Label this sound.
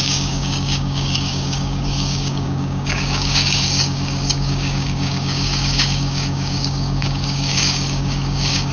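floral foam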